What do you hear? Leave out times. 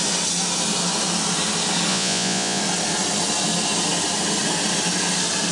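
CNC plasma cutter cutting 2 mm steel plate.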